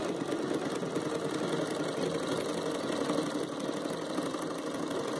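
Sewing machine fitted with a buttonhole attachment, running steadily as it stitches a buttonhole.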